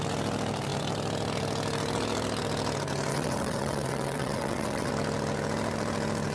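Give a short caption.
Supercharged 522 cubic-inch Noonan Hemi V8 with a screw blower, in a 1959 DeSoto pro mod, running loud and steady.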